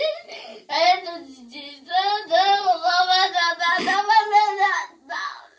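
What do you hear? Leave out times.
A young boy singing drawn-out, wordless notes in a wavering voice, in several phrases with short breaks between them.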